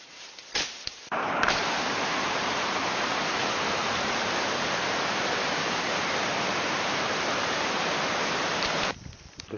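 Loud, steady rush of water from a rocky jungle stream, starting abruptly about a second in and cutting off about a second before the end.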